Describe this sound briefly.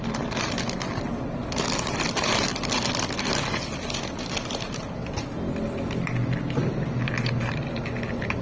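Packaging crinkling and rustling as a boxed toy figure is handled and unpacked, with many small clicks and crackles.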